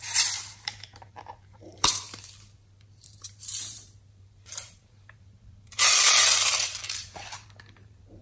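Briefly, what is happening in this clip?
Plastic containers and toys being handled, and glitter and sequins being shaken out of a small plastic shaker onto slime in a glass tray, making crinkly rattling in several bursts with scattered clicks.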